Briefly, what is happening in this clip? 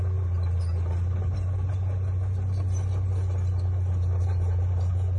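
Diesel engine of heavy earthmoving machinery running steadily, a loud, even low hum with no change in speed.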